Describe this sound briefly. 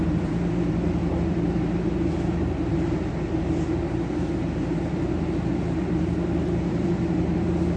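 Steady low machine hum.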